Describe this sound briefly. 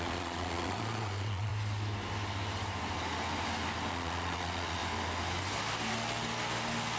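Light aircraft piston engines running at idle with propellers turning: a steady low drone that shifts in pitch a few times.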